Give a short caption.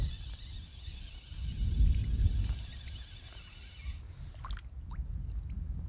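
A fixed-spool feeder reel being cranked to bring in a hooked fish.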